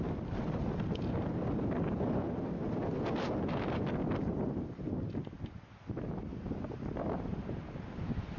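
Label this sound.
wind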